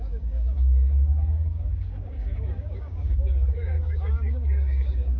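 Deep, steady bass from a car sound system playing, with people talking faintly in the background.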